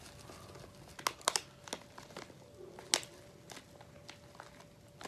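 Plastic packet of dried hermit crab food crinkling as it is handled and the food is shaken out, with a few sharp crackles spread unevenly through.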